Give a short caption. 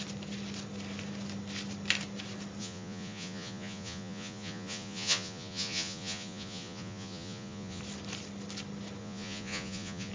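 Worn paper banknotes (Indonesian 5,000-rupiah notes) rustling and flicking faintly as they are counted and sorted by hand, with soft crackles scattered throughout over a low steady hum.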